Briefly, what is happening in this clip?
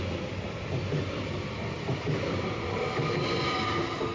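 SBB Stadler FLIRT electric multiple unit (RABe 523) running past along a station platform.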